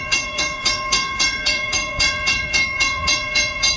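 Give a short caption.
Mechanical railroad-crossing bell (WCH) ringing steadily.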